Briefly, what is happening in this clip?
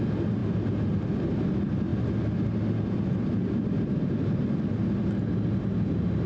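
Steady cabin noise aboard a Boeing 767-300 taxiing after landing: the engines run at low power with an even low hum and a faint, thin high-pitched whine.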